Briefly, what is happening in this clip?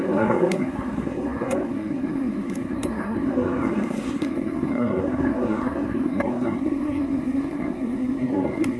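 A steady engine drone, with a few faint clicks scattered through it.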